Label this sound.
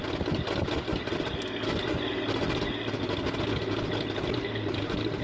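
truck engine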